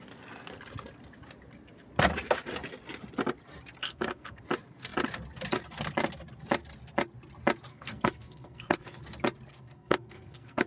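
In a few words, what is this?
fish trap handling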